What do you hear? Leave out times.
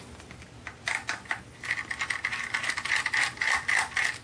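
Plastic cyclone assembly of a Dyson V6 vacuum being scraped and poked with a small tool to clear packed dust from its cones: rapid clicking and scratching in runs, with a few louder knocks as the plastic parts are handled.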